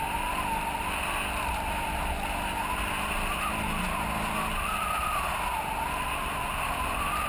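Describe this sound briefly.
BMW F800GS motorcycle's parallel-twin engine running while under way.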